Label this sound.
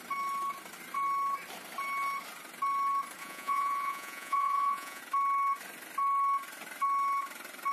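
reversing alarm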